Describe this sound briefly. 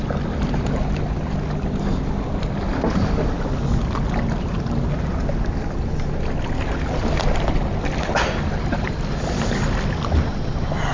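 Fishing boat ambience.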